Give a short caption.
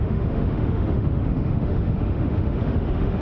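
SpaceX Starship's Super Heavy booster climbing out on its 33 Raptor engines.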